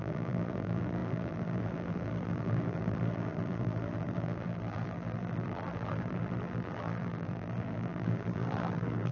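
Car engine and tyre noise heard from inside the cabin while driving: a steady low hum with road noise, easing off a little near the end.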